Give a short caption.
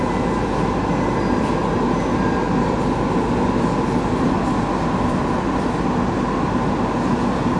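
JR East 701 series electric train running steadily, heard from inside the carriage: an even rumble of wheels on rail with a constant electrical hum.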